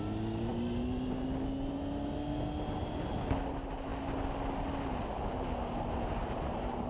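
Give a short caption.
Honda CB600F Hornet inline-four motorcycle engine heard from the rider's position, dropping in pitch as the bike slows.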